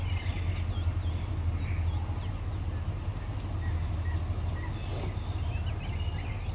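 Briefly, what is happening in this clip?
A steady low hum, with small birds chirping again and again in short rising and falling notes.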